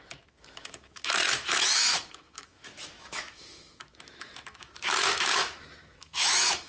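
Bosch cordless driver spinning out the 8 mm bolts that hold the oil pump to the snowmobile engine's recoil housing: a motor whine at about a second in and twice more near the end, with light clicks of the socket and bolts between runs.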